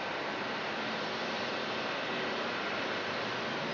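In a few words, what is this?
jet engine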